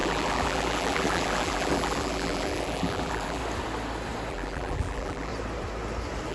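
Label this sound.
stream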